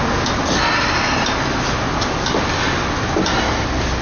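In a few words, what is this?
clock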